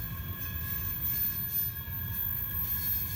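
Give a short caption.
Loaded freight cars rolling around a tight curve. A steady low rumble from the wheels runs under thin, high-pitched wheel flange squeals that come and go.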